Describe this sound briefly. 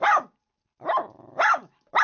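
A small dog barking over and over.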